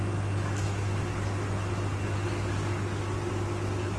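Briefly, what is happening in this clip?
Steady low mechanical hum of koi tank aeration and water-circulation equipment, with the hiss of water churning in the tanks.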